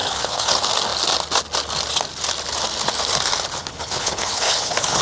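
Aluminium foil crinkling and crackling as it is handled and pulled open, with many small sharp crackles.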